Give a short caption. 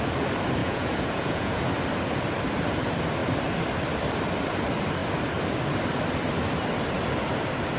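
Steady rush of a river running over rocks, with a steady high-pitched hum above it.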